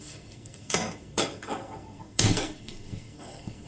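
Kitchen utensils and metal containers clinking and knocking as they are handled, three sharp clinks, the first about a second in.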